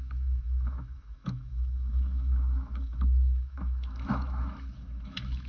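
Steady low wind rumble on the microphone over shallow lapping water, with a few small sharp clicks and splashes as a fish is cleaned by hand in the shallows.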